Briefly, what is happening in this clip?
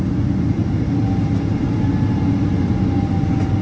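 Boeing 777-200ER cabin noise at a window seat beside the engine on approach: a steady low drone from the Rolls-Royce Trent 892 turbofan and rushing airflow.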